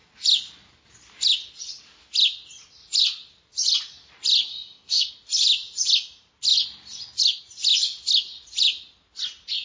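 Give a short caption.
House sparrow nestlings close to fledging, chirping over and over from the nest.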